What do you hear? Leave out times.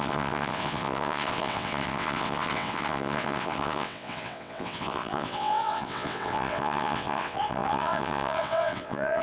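Paintball markers firing in rapid strings, many shots overlapping, mixed with players and spectators shouting.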